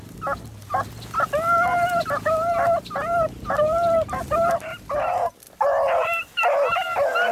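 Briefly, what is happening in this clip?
Beagles baying while running a rabbit's scent trail.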